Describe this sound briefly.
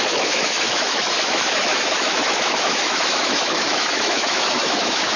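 A long string of firecrackers going off in a rapid, unbroken crackle that merges into a loud, steady din.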